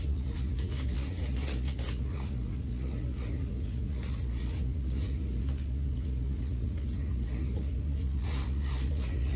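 Badger shaving brush swishing lather over the face and neck in quick, repeated scratchy strokes, over a steady low hum.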